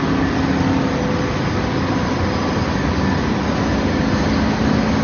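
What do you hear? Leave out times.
TCM horizontal auto-tie hydraulic baler running: a steady machine hum from its hydraulic power unit, with a few faint steady tones over even mechanical noise.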